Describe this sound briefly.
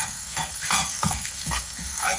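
Crushed garlic sizzling in vegetable oil in a black metal pan while a metal spoon stirs it, scraping and clicking against the pan; the garlic is being fried to a light golden brown.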